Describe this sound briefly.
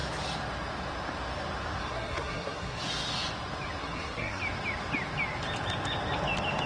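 Steady outdoor background rumble with a bird calling.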